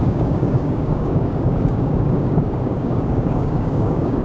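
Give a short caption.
Reventador volcano erupting with a steady, deep rumble that has no distinct blasts or pauses.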